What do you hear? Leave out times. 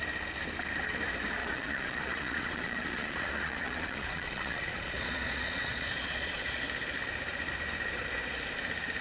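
Underwater ambience recorded on a dive: a steady high whine over an even hiss.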